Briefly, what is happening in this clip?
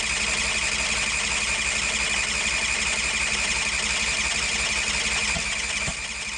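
Electric starter cranking a cold 20 hp Briggs & Stratton V-twin engine without it catching: a steady high whine over a fast, even chug of compression strokes. The engine will not fire, which the owner puts down to flooding.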